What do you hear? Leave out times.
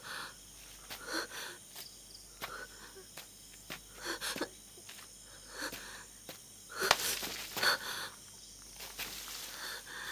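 A woman breathing hard in short, irregular gasps, with rustling and crunching of dry leaves and undergrowth as she struggles up and moves on foot.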